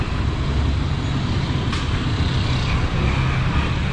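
Street traffic noise: a steady low rumble of motor vehicles on the road, with one sharp click about two seconds in.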